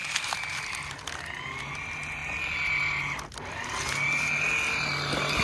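Small electric motor of a toy RC wake boat whining as it drives across the water, a high steady whine that rises and eases with the throttle in two long runs with a brief break about halfway through.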